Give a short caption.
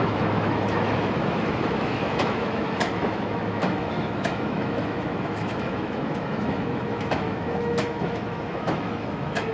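Train running on a heritage railway: a steady rumble and hum with low steady tones.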